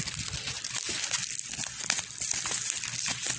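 Clear plastic packaging crinkling and rustling with many small crackles as hands handle it and work it off a toy box.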